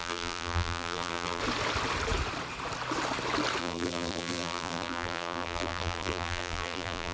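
Wind gusting against the microphone over choppy lake water: an uneven low rumble under a steady rushing hiss.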